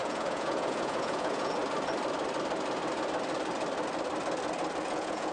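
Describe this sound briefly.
A ČSD class T435 'Hektor' diesel locomotive passing close at slow speed with goods wagons rolling behind it, its engine running steadily.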